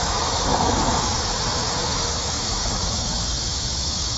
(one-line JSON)
{"title": "民富路三段, Yangmei Dist. - in the railroad track side", "date": "2017-08-12 16:00:00", "description": "in the railroad track side, traffic sound, birds sound, Cicada cry, The train runs through\nZoom H2n MS+XY", "latitude": "24.93", "longitude": "121.10", "altitude": "122", "timezone": "Asia/Taipei"}